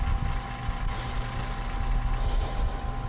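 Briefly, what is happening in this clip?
Low background rumble that rises and falls unevenly, under a faint steady hum.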